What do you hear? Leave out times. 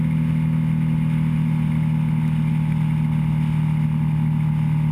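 Motorcycle engine heard from on board at a steady cruise, its note holding even, over road and wind noise.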